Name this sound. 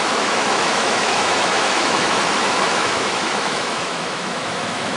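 river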